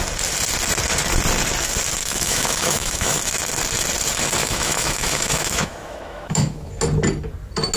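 Electric arc welding a ribbed steel rod onto a steel ingot: a steady crackling sizzle of the arc for about six seconds, stopping abruptly. A few sharp metal clanks follow near the end as the welded piece comes out of the vise.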